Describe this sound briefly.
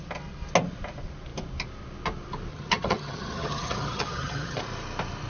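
Street traffic.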